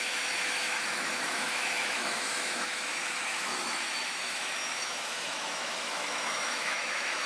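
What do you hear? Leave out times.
Pet blow dryer with a hose nozzle running steadily, blowing air onto a wet kitten's fur.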